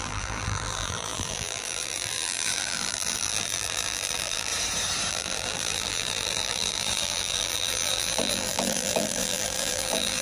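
A steady high-pitched hiss, with several sharp metallic knocks in the last few seconds, like a tool striking steel.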